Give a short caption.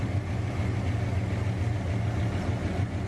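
Ford pickup truck's engine idling steadily, a loud, even low rumble with no revving.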